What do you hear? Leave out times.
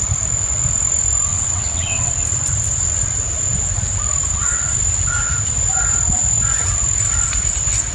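Field ambience: a steady high-pitched insect trill, with faint scattered bird calls and a low rumble on the microphone.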